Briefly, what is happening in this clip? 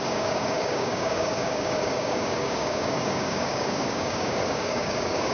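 MTR Island Line M-Train electric multiple unit running at speed through a tunnel, heard from inside the carriage: a loud, steady rush of wheel, rail and tunnel noise.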